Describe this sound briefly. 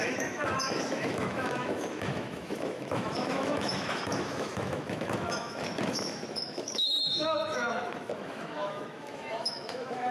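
Sounds of a basketball game in a gym: a ball dribbling on the court with repeated short knocks, shoes squeaking, and players and onlookers calling out, all echoing in the hall.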